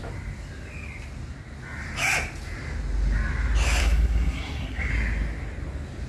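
Crows cawing repeatedly, a series of short harsh calls, over a low background rumble that swells in the middle.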